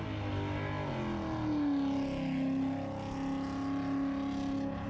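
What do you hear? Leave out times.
Car engine held at high revs during a smoky burnout and donuts.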